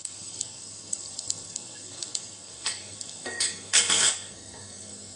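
Cumin seeds sizzling and crackling in hot oil in a steel kadhai, with a few louder metal clanks and scrapes of the pan about two and a half to four seconds in.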